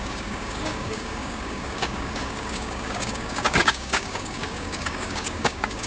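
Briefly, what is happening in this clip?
Kitchen clatter of pots, pans and dishes being handled, with frequent short knocks and clinks over a steady low rumble.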